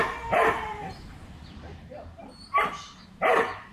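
Small black-and-white dog barking: three sharp barks in quick succession, a pause of about two seconds, then two more barks near the end.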